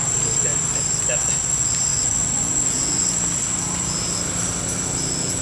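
Insects in the forest undergrowth, one keeping up a steady, high-pitched drone while short chirps a little lower in pitch repeat about once a second, over a low steady rumble.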